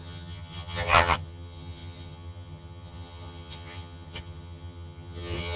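Chef's knife drawing through raw salmon and scraping along a wooden cutting board: one stroke about half a second in and another near the end, with faint light ticks between.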